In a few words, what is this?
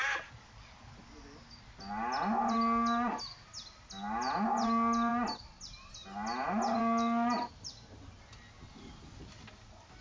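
cow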